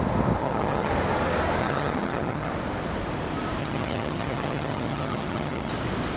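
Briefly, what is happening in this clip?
City road traffic.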